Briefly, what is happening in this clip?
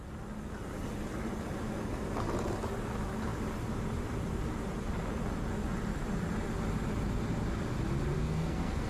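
Road traffic and wind noise heard from a moving bicycle.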